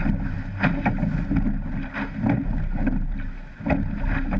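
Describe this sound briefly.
Wind buffeting the microphone of a camera on a surf boat, with water rushing and splashing along the hull as the crew rows through breaking surf; the noise surges in uneven gusts.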